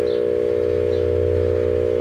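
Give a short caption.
Microwave oven running.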